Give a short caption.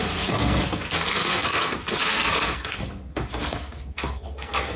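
Icing spatula scraping and tapping as buttercream icing is scooped and worked onto the cake.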